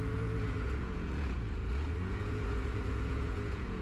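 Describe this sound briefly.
Ski-Doo Expedition Xtreme snowmobile engine running while riding along a trail.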